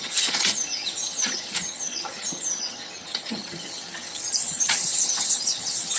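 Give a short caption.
Irregular sharp clicks and crackles of vinyl wrap film being stretched and pressed onto a car door with a squeegee.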